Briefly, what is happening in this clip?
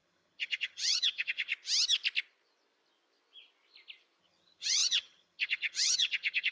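A Hippolais warbler, the bird Indonesian keepers call 'cemblek kristal eropa', singing in fast, chattering, rapid-fire phrases.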